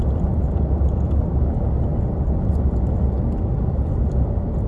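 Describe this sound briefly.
Vehicle driving along a highway.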